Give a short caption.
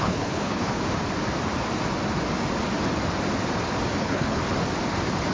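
Loud, steady rush of white water in a river rapid.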